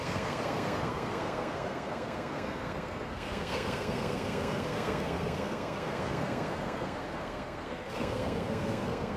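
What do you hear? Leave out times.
Small sea waves breaking onto a pebble beach and washing up the shore.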